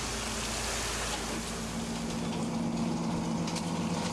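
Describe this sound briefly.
Fishing boat's engine running steadily under rushing wind and water noise.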